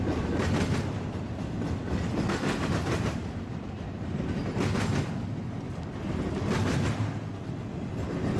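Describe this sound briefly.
Double-stack intermodal freight train rolling past.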